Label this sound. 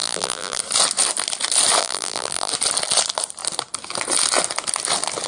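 foil wrapper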